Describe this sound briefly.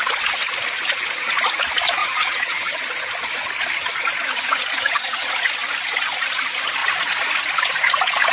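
Stream water running steadily over rocks, with small splashes and dribbles from hands rinsing and rubbing a squid in the water.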